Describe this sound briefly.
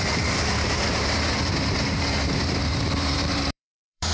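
John Deere 4430's turbocharged six-cylinder diesel running steadily, pulling a Gehl mower conditioner that cuts and conditions thick, tall hay grass. A loud, continuous drone with a steady low hum.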